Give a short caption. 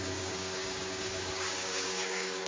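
Pressure washer running as it sprays water onto a window air conditioner: a steady motor whine under the hiss of the jet.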